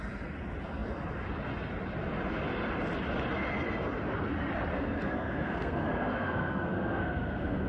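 Alaska Airlines Boeing 737's jet engines at takeoff thrust on its takeoff roll: a loud, steady rush that grows slowly louder, with a high whine coming in about two and a half seconds in and falling gently in pitch as the jet goes past.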